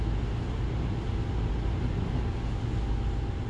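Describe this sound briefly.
Interior running sound of an Osaka Metro 22 series subway car: a loud, steady rumble of wheels and running gear.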